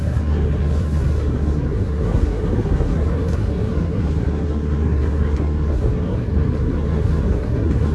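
Steady low drone of a car heard from inside its cabin while driving: engine and road noise with a low hum that stays even.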